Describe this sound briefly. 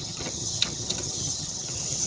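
Steady high chirring of crickets or other insects.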